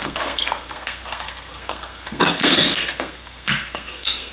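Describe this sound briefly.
Steamed blue crab shells being cracked and pulled apart by hand: irregular sharp cracks and snaps.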